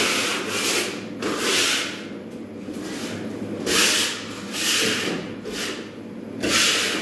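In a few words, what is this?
wall scraping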